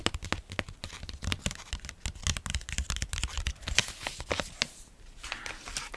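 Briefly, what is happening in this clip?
Long fingernails tapping and scratching on a foil sheet-mask sachet, with the packet crinkling: a quick, irregular run of clicks and rustles.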